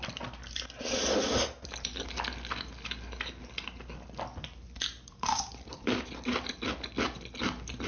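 Close-miked eating: wet chewing and smacking mouth clicks, irregular and continuous, with a louder slurp about a second in.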